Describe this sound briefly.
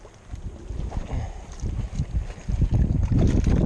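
Wind buffeting the microphone in uneven gusts.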